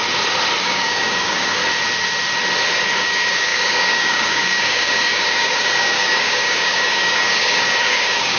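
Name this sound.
vacuum cleaner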